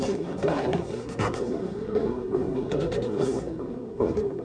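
Felt-tip furniture touch-up marker drawn across a wooden tabletop in a run of short strokes, roughly two a second, to colour in a discoloured spot. A steady background hum runs underneath.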